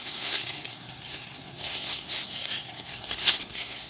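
Clear plastic bag crinkling as it is handled, in several short rustling spells.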